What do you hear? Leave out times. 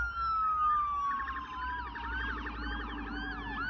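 Police car sirens on a highway, switching between a slow rising-and-falling wail and a rapid yelp, over the low rumble of road traffic.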